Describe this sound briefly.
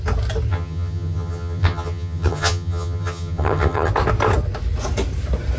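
Floor jack being lowered under a car's front subframe: scattered faint clicks and creaks over a steady low hum.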